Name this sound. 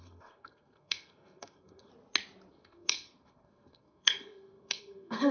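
mouth smacking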